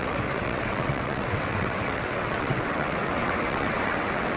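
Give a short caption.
A river in flood, fast muddy floodwater rushing past in a steady, loud wash of water noise.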